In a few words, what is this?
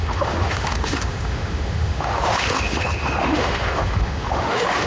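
wading footsteps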